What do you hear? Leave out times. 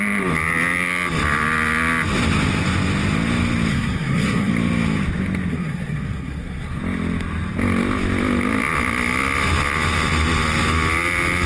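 Off-road motorcycle engine under way, revs climbing and falling as the rider runs through the gears.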